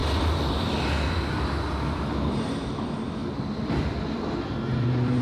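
Berlin U-Bahn train running into an elevated station, a low rumble with steady hiss that eases off about halfway through. Near the end a steady low droning hum comes in.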